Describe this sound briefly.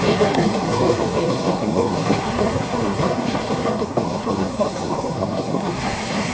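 Narrow gauge steam train's coaches rumbling over the rails as the train draws away, fading slowly.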